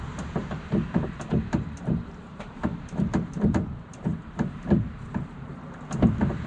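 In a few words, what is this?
tailgate latch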